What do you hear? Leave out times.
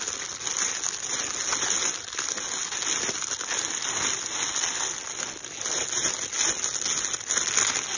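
Clear plastic bags around packaged T-shirts crinkling and rustling as the shirts are flipped through by hand, an irregular crackle that keeps going.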